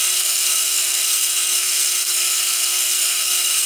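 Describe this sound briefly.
Benchtop metal lathe running, its cutting tool turning down a metal pulley: a steady motor whine with the hiss of the cut.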